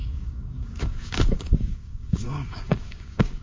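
Boots stepping onto and shifting on a flat stone bedded in loose soil, giving a series of sharp knocks and scuffs, the loudest about one and a half, three and three and a half seconds in. A short grunt-like voice sound comes about halfway.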